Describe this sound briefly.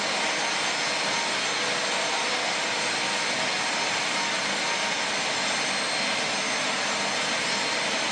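Large vertical band saw sawing lengthwise through a big log as the carriage feeds it past the blade: a steady mechanical sawing noise with a high, even ring.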